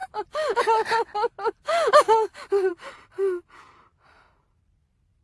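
A high-pitched voice in a rapid run of short, breathy vocal bursts, each rising and falling in pitch, growing sparser and fading out about three and a half seconds in.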